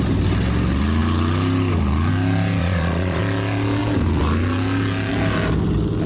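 Unlimited-class Formula Offroad buggy's engine revving at full throttle as it climbs a steep dirt hill. The pitch drops and surges back up several times. The sound starts abruptly.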